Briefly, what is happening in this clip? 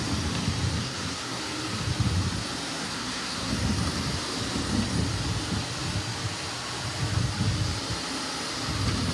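Shark Navigator Lift-Away Professional upright vacuum cleaner running steadily while pushed back and forth over a bare hardwood floor, with an uneven low rumble that swells and fades as it moves.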